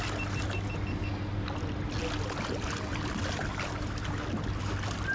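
Steady low hum of a fishing boat's motor, with scattered small clicks and knocks over it. A short high whistle near the end.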